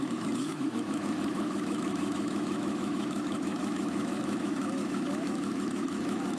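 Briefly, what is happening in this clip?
Scale-model flathead V8 engine running at a steady idle.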